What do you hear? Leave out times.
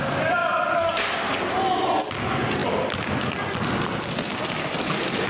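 Basketball game in a gymnasium: the ball bouncing on the court floor among players' voices, echoing in the large hall.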